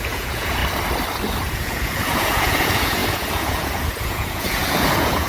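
Small waves washing up onto a sandy beach, the surf rising and falling, with wind rumbling on the microphone.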